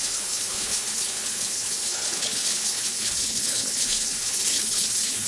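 Steady faint hiss, with faint voices in the background.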